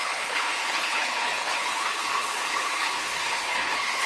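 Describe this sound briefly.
Electric drive motors and hydraulic pump of radio-controlled construction models whirring steadily.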